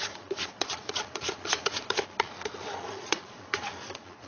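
Plastic bowl scraper scraping whipped cream out of a steel mixing bowl: a quick, irregular run of scrapes and clicks of the scraper against the metal.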